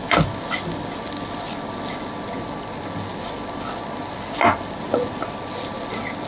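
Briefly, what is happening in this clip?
Spatula stirring diced beetroot into coconut masala in a non-stick frying pan, with a faint sizzle. A few sharp knocks of the spatula against the pan.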